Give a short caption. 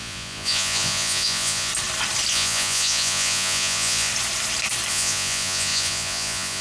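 Sharp crinkles and clicks of cling film being stretched over a glass bowl of cut sweet potato.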